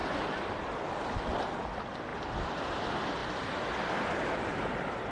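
Small sea waves washing steadily onto a sandy beach.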